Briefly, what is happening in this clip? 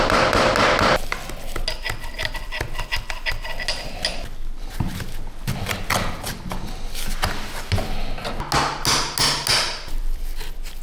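Hand tools working on the steel parts of a K98 Mauser rifle during disassembly: scattered clicks and scrapes of metal on metal.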